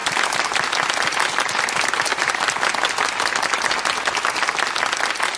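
Many people applauding steadily, a dense patter of hand claps from the performers and audience.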